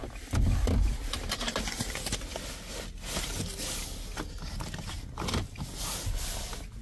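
Car keys jangling and clicking as they are handled by the steering column, with a few sharp knocks, the loudest about a half and one and a half seconds in.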